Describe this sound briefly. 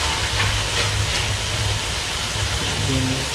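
Chopped pork sizzling steadily in a hot wok as it is stirred and scraped with a wooden spatula, with scattered sharp knocks of the spatula against the pan.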